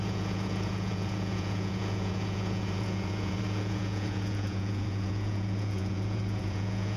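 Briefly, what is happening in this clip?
Case IH combine running, a loud, even engine drone that holds steady throughout.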